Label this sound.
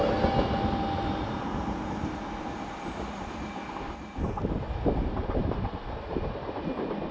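electric train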